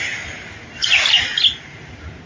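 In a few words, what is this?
budgerigar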